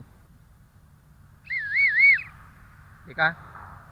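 Small plastic bike-silencer whistle blown once by mouth: a short, high, warbling whistle under a second long, its pitch wavering up and down about three times.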